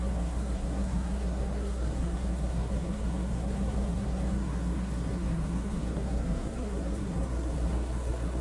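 Steady electrical mains hum with several overtones and a faint hiss underneath, unchanging throughout.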